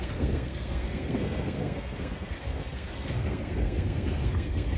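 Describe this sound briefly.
Freight train's boxcars rolling past close by.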